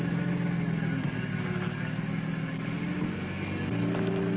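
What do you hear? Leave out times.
Allis-Chalmers forklift's engine running under load as it lifts and turns a car around, its note rising and falling again and again.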